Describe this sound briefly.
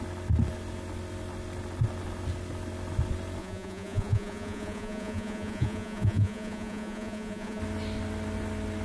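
Computer keyboard typing and mouse clicks, picked up as dull low knocks: a few single ones.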